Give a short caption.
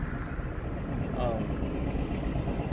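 A vehicle driving along: a steady low engine and road rumble with wind noise.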